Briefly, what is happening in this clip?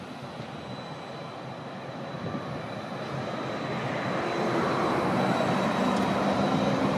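Low-floor tram running, heard from inside the passenger saloon: a steady hum of motor tones over rolling noise.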